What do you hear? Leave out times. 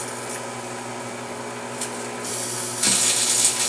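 Rival microwave oven running with a steady hum.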